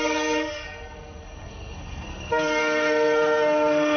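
Train horn sounding twice at one steady pitch: a blast that stops about a second in, then a long held blast starting about two and a half seconds in.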